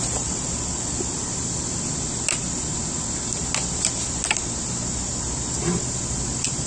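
Scattered sharp metallic clicks and taps, about eight in all, as a steel lawnmower blade is handled and held against the mower's old blade; the loudest comes about two seconds in and a quick cluster of three follows a couple of seconds later. A steady high insect buzz runs underneath.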